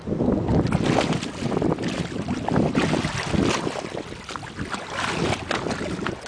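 Water splashing and churning as a large hooked fish thrashes at the surface beside the boat, with wind buffeting the microphone.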